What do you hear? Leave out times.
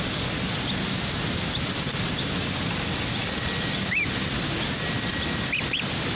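Duckling peeping: a few faint, high, short peeps.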